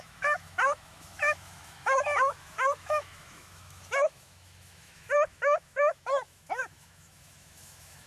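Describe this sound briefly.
Beagle hound giving tongue on a rabbit's scent: short, high yelping barks, often in quick runs of two or three, irregularly spaced.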